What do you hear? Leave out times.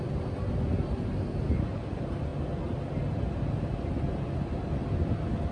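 Steady running hum and rumble of a BTS Skytrain EMU-A1 electric train at an elevated station platform.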